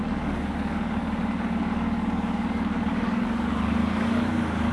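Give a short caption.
Fire engine's diesel engine running steadily.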